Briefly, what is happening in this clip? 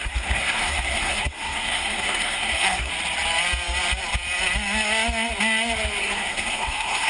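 KZ125 shifter kart's 125 cc two-stroke engine revving hard around a lap. Its pitch climbs.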